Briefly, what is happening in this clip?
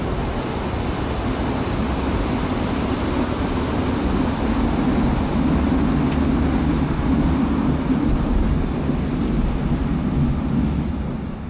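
City street traffic.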